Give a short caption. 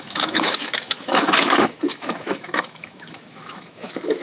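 Live Dungeness crabs clattering and scraping in a wire-and-netting crab trap as gloved hands dig through them: irregular bursts of shell-and-leg clicks against the mesh and each other, with short quieter gaps.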